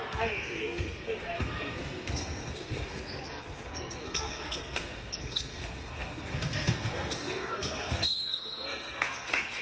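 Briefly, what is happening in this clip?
Basketball being bounced on a hardwood gym floor during play, with short sneaker squeaks and voices from players and spectators.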